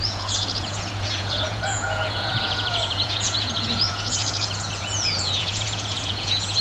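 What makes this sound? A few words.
birds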